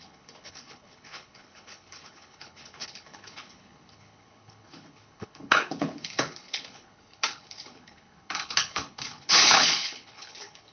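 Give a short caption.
Irregular sharp clicks and taps of plastic and metal as a Dell Inspiron 1545 laptop is taken apart by hand, with a screwdriver and fingers working the case and its parts.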